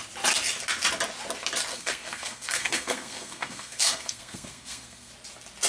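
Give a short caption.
Paper crinkling and tearing in short, irregular rustles as a greeting-card envelope is pulled open by hand.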